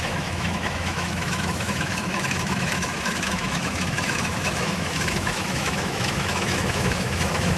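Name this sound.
combine harvester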